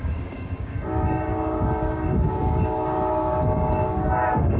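Amtrak locomotive's multi-chime air horn sounding one long blast for the grade crossing, starting about a second in and sagging in pitch as it releases near the end. Wind rumbles on the microphone underneath.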